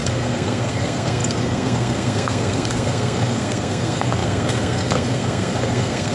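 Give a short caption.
Breaded butterfly shrimp deep-frying in hot oil in a saucepan: a steady sizzle with scattered sharp ticks.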